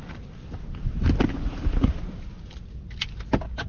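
A scatter of light clicks and knocks at the open driver's door of a 2023 Kia Sportage Hybrid, over a low steady rumble.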